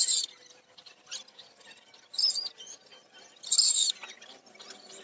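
Paintbrush strokes across a freshly finished wooden tabletop: three short, high squeaky swishes, at the start, about two and a half seconds in and about four seconds in.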